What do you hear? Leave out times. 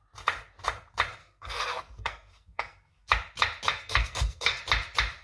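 Chef's knife dicing a white onion on a wooden cutting board.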